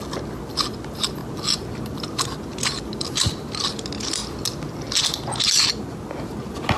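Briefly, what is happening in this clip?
Scattered small clicks and scrapes of a metal 6-in-1 hammer multi-tool being taken apart by hand, its handle sections twisted and pulled from one another.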